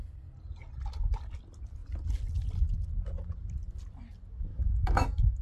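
Water poured from a plastic jug splashing and trickling over dishes being washed by hand, with small clinks and a louder splash about four and a half seconds in, over a steady low rumble.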